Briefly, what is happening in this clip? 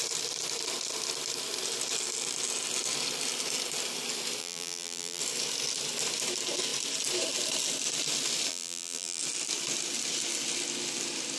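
N scale model freight train running past on the track: a dense fine clatter of tiny metal wheels on the rails over a low electric motor hum.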